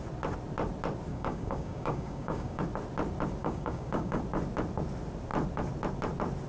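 Chalk tapping against a chalkboard while Korean characters are written: a steady run of short, sharp taps, about three or four a second.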